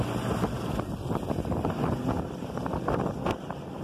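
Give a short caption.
Off-road 4x4 jeeps driving through shallow floodwater: engines running with uneven revving and water splashing and spraying up from the wheels. There is wind noise on the microphone.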